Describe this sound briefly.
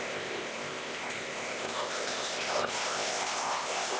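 Steady rushing hiss with a faint hum underneath.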